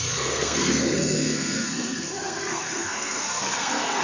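Street traffic: a motor scooter's engine passes close by, its note rising in the first second or so, followed by a car, with steady tyre hiss from the wet road.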